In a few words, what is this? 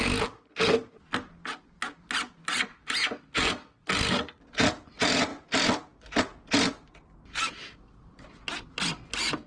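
power saw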